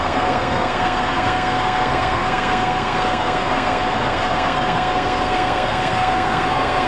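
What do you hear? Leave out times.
Paseco PWA-3300 window air conditioner running in fan-only mode with the compressor off.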